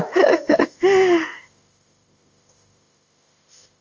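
A woman laughing briefly, her laugh running into a short held vocal sound under one and a half seconds in, after which the sound cuts out completely.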